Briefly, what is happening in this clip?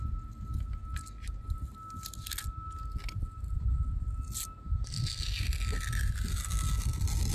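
Blue painter's tape being peeled off a painted metal bus roof from around fresh sealant, crackling and tearing in short pulls with scattered clicks.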